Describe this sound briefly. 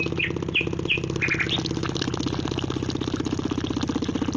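A small DC hobby motor driving a miniature water pump runs with a steady hum.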